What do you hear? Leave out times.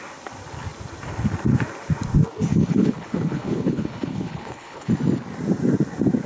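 Gusty wind buffeting the microphone.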